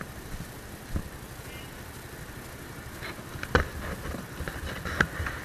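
Motorcycle engine idling with a low, steady rumble, with a few sharp knocks about three and a half and five seconds in.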